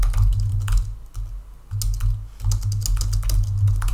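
Computer keyboard being typed on: irregular runs of key clicks with short pauses between, over a low rumble.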